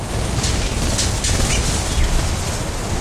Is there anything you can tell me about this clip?
Slightly abstract ambience of birds flying, wings flapping.